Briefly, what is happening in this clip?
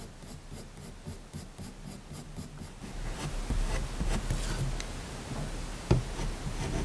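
Colored pencils scratching on drawing paper in quick, short strokes, faint.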